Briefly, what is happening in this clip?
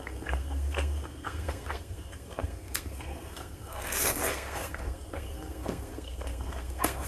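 Close-miked eating sounds of a mouthful of curry-soaked rice eaten by hand.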